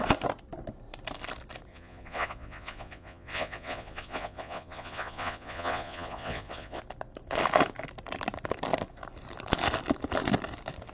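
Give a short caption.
Foil wrapper of a trading card pack crinkling as it is handled and torn open.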